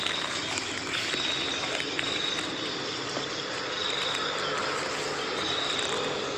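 Insects trilling in the background, a high thin trill that breaks off and resumes several times over a steady hiss.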